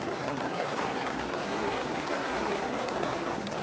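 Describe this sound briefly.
Yamaha R1 inline-four motorcycle engine of a Locost race car running hard, heard from an onboard camera under heavy wind rush on the microphone. The sound swells and eases by turns through the laps of acceleration and corners.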